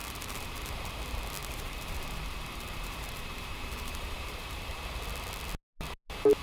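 Steady background hiss with a faint high steady whine, typical of a recording microphone's noise floor. It cuts out twice briefly near the end, followed by a single short click.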